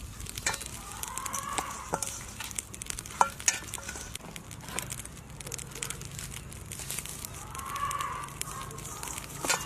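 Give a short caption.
Hands rubbing coarse salt into the skin of a whole raw chicken in a steel bowl: irregular gritty crackling with scattered sharp clicks.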